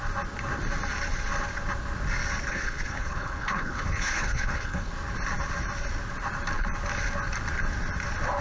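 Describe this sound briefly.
Dynastar Speed Cross Pro skis scraping and carving on a groomed piste, with wind rushing over an action camera's microphone, the noise rising and falling in surges through the turns.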